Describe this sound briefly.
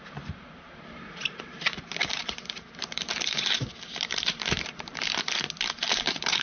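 Foil wrapper of a football trading-card pack being torn open and crinkled while the cards are pulled out. A few faint clicks.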